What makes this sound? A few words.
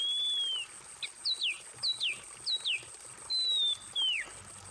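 water, bird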